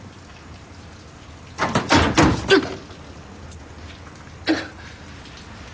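Knocks and clatters from a small wall cabinet and its hinged door being handled: a quick run of several knocks, then a single knock a couple of seconds later.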